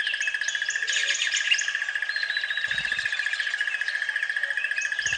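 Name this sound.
birds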